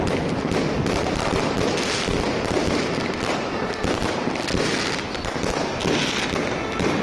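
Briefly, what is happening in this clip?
Aerial fireworks going off nonstop: rockets and shells making a dense, rapid crackle of many small bangs and pops.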